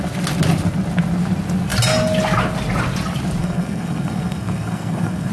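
Ramyeon noodle broth at a rolling boil in a pot, bubbling steadily with two eggs in it. A sharp clink with a brief ring sounds about one and a half seconds in, and a few lighter clicks come earlier.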